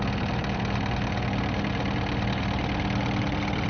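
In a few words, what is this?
truck engine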